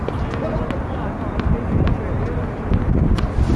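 A tennis ball bounced on a hard court before a serve: a few sharp, separate knocks over a murmur of indistinct voices.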